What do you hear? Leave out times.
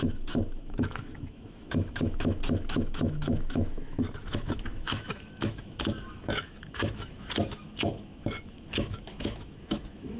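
Chinese cleaver chopping garlic, ginger and green peppers on a thick wooden stump chopping block: rapid, even knocks of the blade striking the wood, in long runs broken by short pauses.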